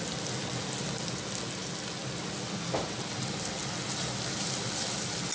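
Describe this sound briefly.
Onion, green chilli and spice masala frying in a kadai on a gas stove, with a steady sizzle. A few sharp clicks sound over it at irregular intervals.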